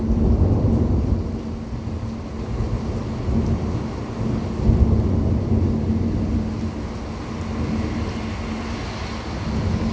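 Thunder from a severe thunderstorm: a sudden loud clap right at the start, then long rolling rumbles that swell again about four and a half seconds in. A steady low hum runs underneath.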